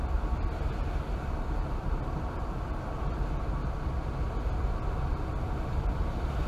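Steady rumble of a car driving on a wet road, heard from inside the cabin.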